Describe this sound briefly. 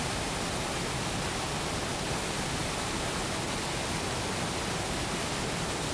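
Fast whitewater mountain stream cascading over rocks, a loud steady rush of water.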